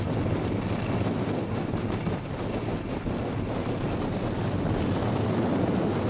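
Steady wind rush on the microphone of a camera carried by a skier moving downhill, mixed with skis sliding over packed snow.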